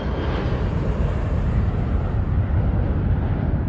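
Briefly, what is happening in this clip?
An Airbus A320 airliner's twin jet engines spool up for takeoff.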